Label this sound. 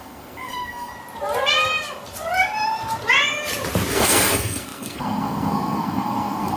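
cat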